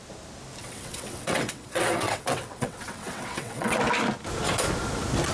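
Irregular handling noises: a string of short knocks, scrapes and rustles, with a plastic five-gallon bucket being lifted and shifted a little past the middle, and a sharp click about four and a half seconds in.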